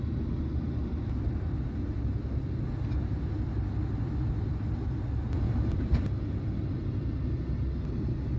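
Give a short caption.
Steady low rumble of road and engine noise heard from inside a moving vehicle.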